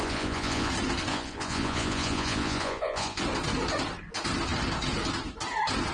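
Plastic cat flap rattling and clattering as a cat pushes and drags it, a dense run of knocks and clicks that breaks off briefly twice in the middle.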